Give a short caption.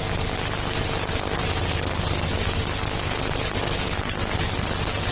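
Steady crackling noise, dense fine clicks over a hiss, with a low steady hum underneath. This is the surface and transfer noise of a silent film's soundtrack.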